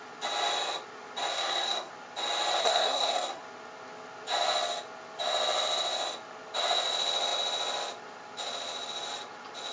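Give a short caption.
Half-inch spindle gouge taking light cuts on a wooden piece spinning on a lathe, cutting a small chamfer.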